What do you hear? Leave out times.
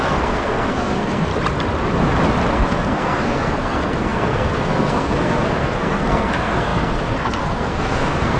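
Sea water washing and splashing around a sea kayak and its paddle as it is paddled, a steady wash with a few faint drips and clicks.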